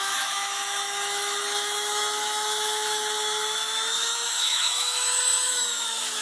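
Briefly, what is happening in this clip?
Handheld trim router cutting a slot in MDF along a straightedge.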